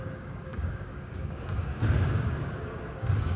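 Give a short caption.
A basketball dribbled on a hardwood gym floor, irregular thuds echoing in a large gym. It starts a moment in, after a short silence.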